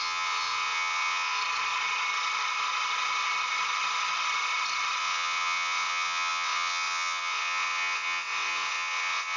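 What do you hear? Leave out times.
Sieg SX2P mini mill running, its small end mill cutting a slot in a brass crosshead.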